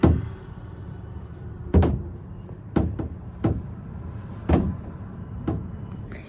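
A baby's hands slapping against a full-length standing mirror: about six dull knocks at uneven intervals, a second or so apart.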